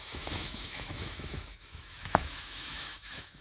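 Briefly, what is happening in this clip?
Black nylon puffer winter boot being unzipped and pulled off.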